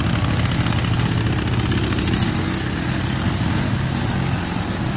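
ATV engine running loud and steady as the quad sits bogged down in deep mud.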